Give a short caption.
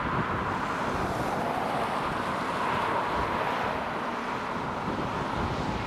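Steady noise of road traffic, with cars passing one after another on the road.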